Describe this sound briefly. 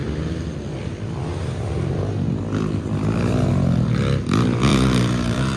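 Several dirt bike engines running and revving together, their pitch rising and falling as the riders throttle through a dirt corner.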